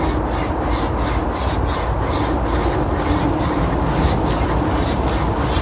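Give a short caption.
A wire survival saw strung on a bent green stick as an improvised bow saw, rasping back and forth through a wooden branch in a quick, steady rhythm of strokes.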